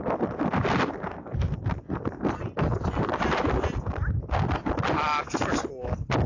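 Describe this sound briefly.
Voices talking, blurred by wind buffeting the microphone.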